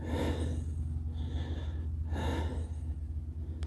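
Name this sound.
microphone noise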